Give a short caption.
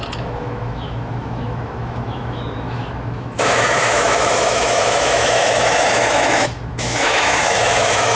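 Airbrush spraying paint in bursts of hissing air, some long and some quick short ones, over a low steady hum.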